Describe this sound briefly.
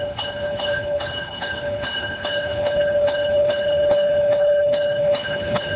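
Class 52 steam locomotive passing.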